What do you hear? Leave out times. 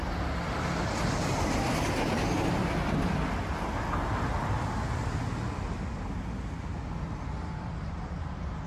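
Road traffic: a steady rumble of cars and trucks.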